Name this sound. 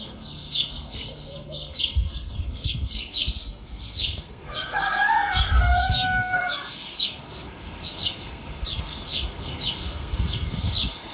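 rooster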